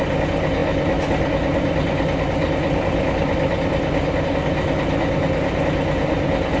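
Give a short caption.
Engine of a MAN NG313 articulated city bus running steadily, heard inside the passenger cabin as an even hum that holds one pitch without revving up or down.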